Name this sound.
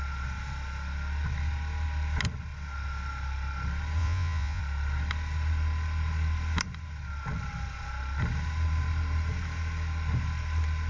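outboard motor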